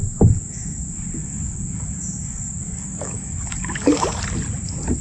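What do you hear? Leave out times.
Kayaks on a river.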